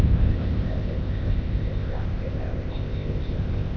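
City traffic ambience with a steady low rumble, mixed with indistinct voices of people close by.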